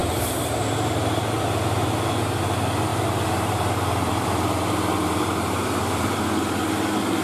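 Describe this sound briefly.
Diesel engines of stone-laden Hino 500 dump trucks labouring up a steep grade.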